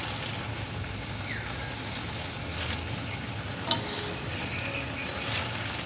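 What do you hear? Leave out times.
A slotted spatula scraping and knocking against a pan as chopped pechay (bok choy) is stirred over a faint sizzle.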